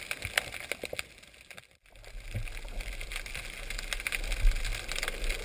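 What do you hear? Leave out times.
Underwater sound picked up by a camera in a waterproof housing: a steady watery hiss with low rumbling swells.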